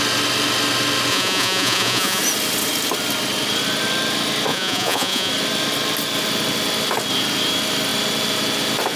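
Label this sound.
concrete pump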